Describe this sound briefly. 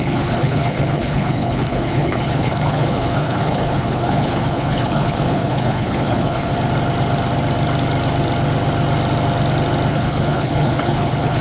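A motor-driven machine running steadily: a constant low drone with a thin steady whine on top.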